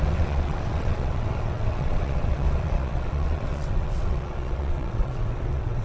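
In-cab engine and road noise of a Jeep Gladiator pickup towing a heavy trailer: a steady low rumble from the engine and tyres as the truck slows down with cruise control off.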